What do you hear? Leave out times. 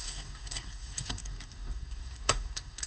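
Many small, irregular plastic clicks and taps from hands fitting the trigger and wiring into a G36C airsoft rifle's plastic lower receiver and pistol grip.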